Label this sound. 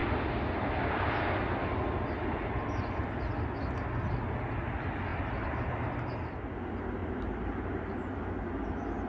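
airplane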